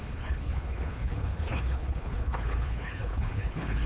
中山公園, 羅東鎮集祥里 - Walking through the park
Walking through the park, Traffic Sound